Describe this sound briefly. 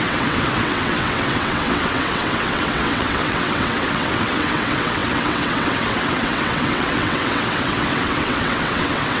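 Water spilling down the face of a concrete dam spillway into the pool below: a steady, even rush of falling water.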